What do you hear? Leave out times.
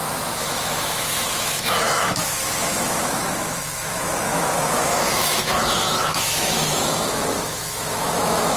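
Carpet steam-cleaning extraction wand running, its suction and spray making a steady loud hiss as it is worked over the carpet.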